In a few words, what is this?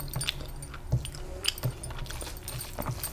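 chewing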